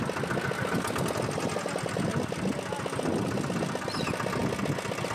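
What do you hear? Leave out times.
Fishing boat's engine running steadily with a rapid, even beat.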